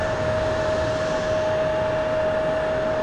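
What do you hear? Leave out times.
Boeing 737-800's jet engines running at high power on the runway.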